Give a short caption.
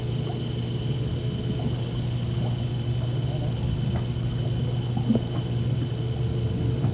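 Steady low hum with a thin, high-pitched whine running over it, typical of a home camcorder's sound track. Faint distant voices and a few light knocks come through now and then.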